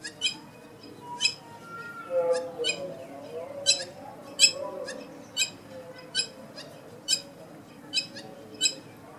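Hamerkop calling: a series of about a dozen short, sharp, high-pitched notes, a little under a second apart.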